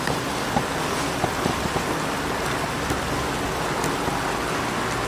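Water boiling hard in a pot with instant noodles cooking in it: a steady bubbling hiss with a few small pops.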